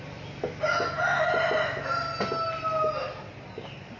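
A rooster crowing once, a long call of about two seconds held fairly level and dipping slightly at the end.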